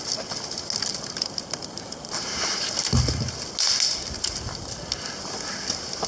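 Small kindling fire being coaxed from an ember in a bundle of twigs and dry grass: sporadic light crackles and twig snaps, with a low muffled puff about two and a half seconds in.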